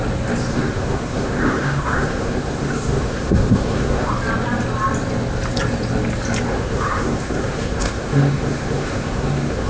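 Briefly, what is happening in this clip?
Aquarium filter water trickling and dripping over a steady background hum, with a couple of soft low knocks.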